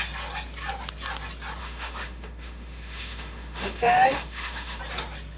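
Metal utensil scraping and clinking against a stainless steel skillet as a flour roux for gravy is stirred.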